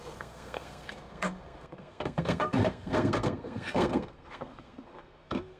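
Dishes being dried and put away in an overhead wooden cabinet: a sharp knock, then a busy run of clatter and knocks of plates and cabinet, and another knock near the end.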